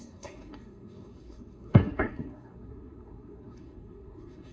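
A bottle being handled and set down on a kitchen counter: a couple of light clicks, then one sharp knock about two seconds in, followed quickly by two smaller knocks.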